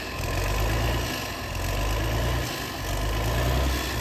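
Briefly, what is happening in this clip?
An Iveco 8210.22 inline-six turbodiesel is being revved by hand at the throttle lever. The revs rise and fall repeatedly.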